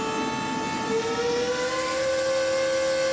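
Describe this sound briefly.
Electric hydraulic pump motor of a Raymond swing reach truck whining steadily as the forks lift.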